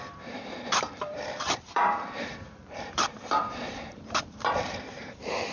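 Steel shovel digging into hard ground: a string of sharp scraping strikes, about one a second, several with a short metallic ring.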